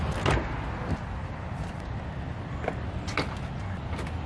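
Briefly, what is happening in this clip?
Luggage being loaded into an SUV through its open rear door: a few scattered knocks and thuds of a hard-shell suitcase against the car.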